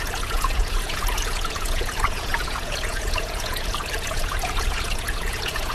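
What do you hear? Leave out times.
Shallow rocky stream babbling over stones: a steady rush of water with a low rumble underneath.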